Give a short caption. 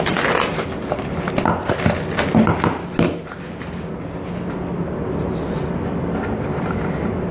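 Hands handling a wooden card presentation box and a cloth drawstring pouch on a tabletop.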